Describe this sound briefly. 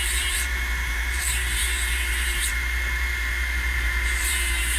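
Jeweler's flex shaft running a small sanding disc on a mandrel with a steady high whine. The disc grinds against the ends of a metal ring blank in three bouts of hissing, squaring the joint for soldering.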